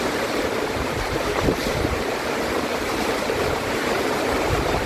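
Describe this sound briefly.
Heavy rain falling steadily in a dense, even hiss.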